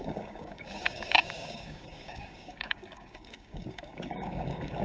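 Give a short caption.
Underwater scuba breathing on a regulator.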